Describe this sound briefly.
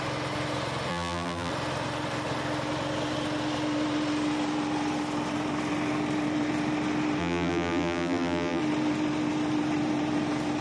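Kirloskar mini combine harvester running as it cuts and threshes rice, a steady mechanical engine drone. In the latter part it gets a little louder, with a stronger higher-pitched whine.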